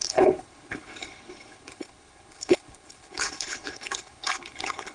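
Small plastic zip-lock bags handled on a table: a single knock about half a second in, then faint crinkling and rustling of the plastic.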